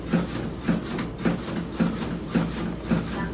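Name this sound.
CPR manikin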